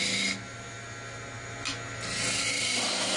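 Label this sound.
wood lathe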